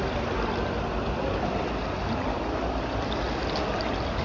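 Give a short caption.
Steady rushing of water pouring out of a tube waterslide's outlet into a pool.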